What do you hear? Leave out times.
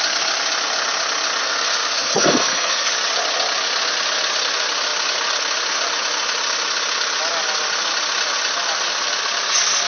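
Heavy truck engines running steadily, heard as an even background rumble and hiss, with a few sharp knocks.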